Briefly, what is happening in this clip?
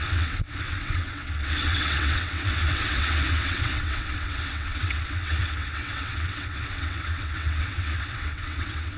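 Wind rumbling over an action camera's microphone while a mountain bike rolls fast down a loose, rocky trail, its tyres and frame rattling over the stones.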